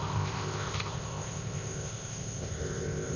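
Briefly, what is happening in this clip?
Motor scooter engine running steadily while riding, its pitch rising and falling a little, under a steady high-pitched hiss.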